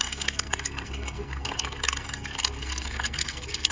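Metal spoon stirring a thick paste in a glass bowl: quick, irregular light clicks and scrapes of the spoon against the glass.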